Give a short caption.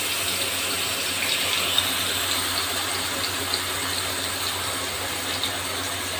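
A coarsely ground paste of shallots, garlic, ginger and green chillies sizzles and crackles in hot sunflower oil in an aluminium kadai as it is scraped in from a mixer jar.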